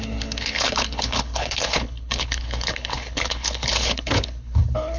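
Foil trading-card booster pack torn open and crinkled by hand, with dense sharp crackling throughout and a dull thump near the end.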